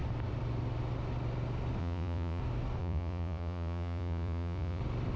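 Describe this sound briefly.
Exhaust of a Triumph Street Twin's 900 cc parallel-twin engine, ridden under way.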